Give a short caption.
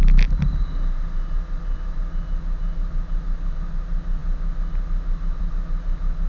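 Kenworth truck's diesel engine idling steadily with an even, pulsing beat.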